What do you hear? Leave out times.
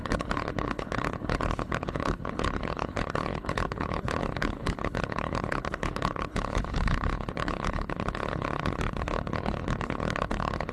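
Wind rushing over the microphone of a camera on a moving bicycle, a loud steady roar, with frequent small rattles and knocks as the bike rides over the path surface.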